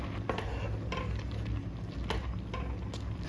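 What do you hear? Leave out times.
Chana dal boiling down in milk in a pot: a steady bubbling hiss, with a spoon knocking and scraping against the pot several times as it is stirred.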